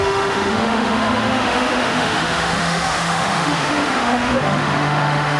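Steady road traffic noise as a car and then a van drive past close by on a city street, with engine hum.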